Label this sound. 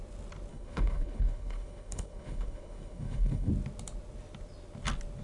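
keyboard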